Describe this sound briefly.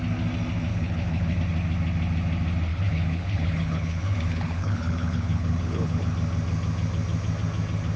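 A Plymouth Fury's engine idling steadily as the car is backed slowly into a garage.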